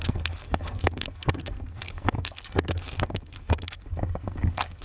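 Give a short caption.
Windsurf board planing over chop: water hissing and slapping against the board, with wind buffeting the microphone.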